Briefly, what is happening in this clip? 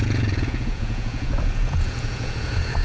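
Honda Recon 250 ATV's single-cylinder four-stroke engine running while riding a dirt trail, its pitch rising and falling with the throttle.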